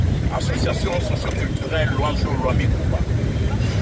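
Wind buffeting an outdoor microphone in a steady low rumble, with a man's voice heard in short snatches.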